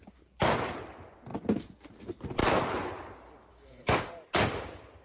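Gunshots: four loud, sharp shots at uneven intervals, one about a second in, one near the middle and two close together near the end, each trailing off in an echo, with a few fainter shots between.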